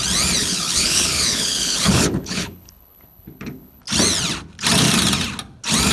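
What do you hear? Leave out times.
Cordless drill with an 11/64 bit drilling out an aluminium rivet in a jon boat hull.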